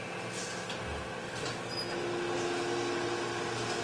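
Steady hum of record-pressing machinery in a pressing plant, with a few faint clicks and a low thump about a second in.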